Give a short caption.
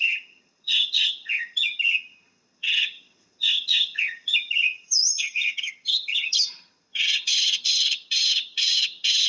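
Mongolian lark singing.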